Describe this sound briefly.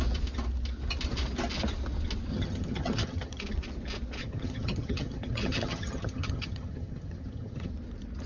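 Peugeot Boxer camper van driving, its engine and road rumble heard from inside the cabin.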